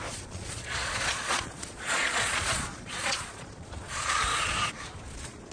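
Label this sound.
scraping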